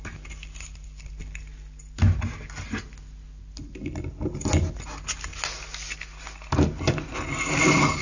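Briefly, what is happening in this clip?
Plastic LEGO Technic parts (axles, bushings and wheels) being handled and pushed together: a scatter of sharp clicks and snaps, with short spells of plastic rubbing and scraping.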